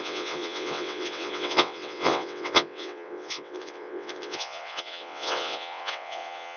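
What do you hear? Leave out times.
Hands patting and slapping a block of wet clay on a wooden workbench: a string of irregular pats and thumps over a steady hum.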